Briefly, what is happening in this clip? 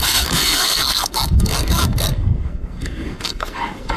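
Spinning fishing reel being wound and handled.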